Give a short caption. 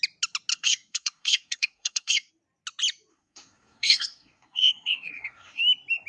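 Long-tailed shrike singing.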